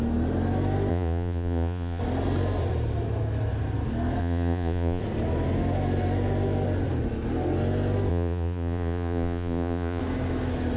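Can-Am ATV engine running on a dirt trail, heard from the rider's seat, its revs rising and falling repeatedly with the throttle.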